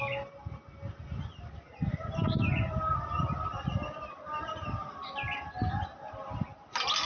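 Birds chirping and calling over steady held tones, with low knocking and handling sounds and one sharp crack about three-quarters of the way through.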